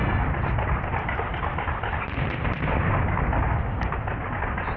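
Fireworks display: a dense barrage of aerial shell bursts that merge into a continuous low rumble, with crackling throughout.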